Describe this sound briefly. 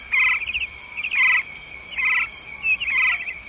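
Animal calls.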